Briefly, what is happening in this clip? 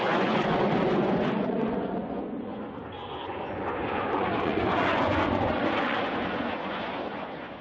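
BAE Hawk T1 jets flying past in formation.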